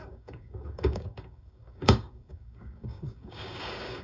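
Close handling noises: a few short knocks, the loudest about two seconds in, then a burst of rustling near the end.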